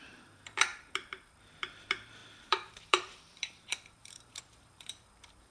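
Sharp metallic clicks and clinks, unevenly spaced at about two a second, as a wrench works the nut on a Victor lathe's change-gear quadrant.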